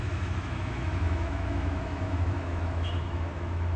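A steady low rumble of background noise, with faint steady tones above it and no speech.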